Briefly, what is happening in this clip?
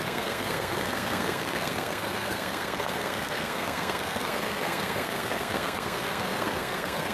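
Heavy rain pouring down, steady and loud.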